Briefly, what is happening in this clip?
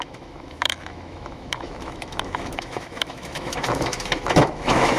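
Tornado wind and rain battering a car, heard from inside the cabin.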